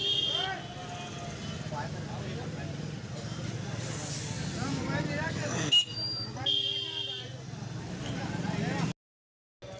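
Street crowd chatter and motorbike traffic, with a vehicle horn honking briefly twice: once at the start and again about seven seconds in. A sharp click just before the second honk is the loudest sound. The sound cuts out for about half a second near the end.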